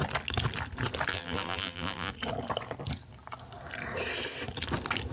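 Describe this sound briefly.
Close-miked mouth sounds of a person eating a raw oyster: wet slurping and chewing with many quick, irregular wet clicks.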